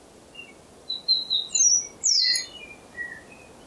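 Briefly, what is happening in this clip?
Birds chirping and singing in quick, varied phrases broken by short pauses.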